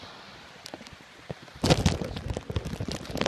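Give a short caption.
A steady hiss of rain and runoff water.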